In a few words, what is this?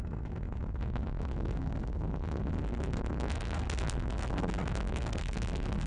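rocket engine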